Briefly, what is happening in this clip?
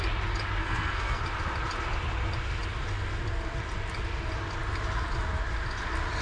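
Steady wind buffeting on the microphone and tyre and road noise from a moving bicycle.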